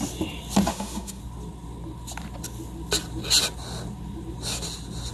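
Close handling noise from fingers gripping and shifting a plastic cartridge pregnancy test against a phone: light rubbing and scraping, with one sharp knock about half a second in.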